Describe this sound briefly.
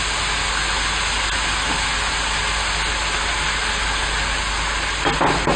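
Diced vegetables sizzling steadily in a hot frying pan as a wooden spatula stirs them.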